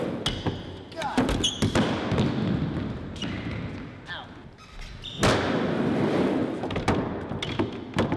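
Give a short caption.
A prototype carbon-fiber rod skateboard on a wooden ramp.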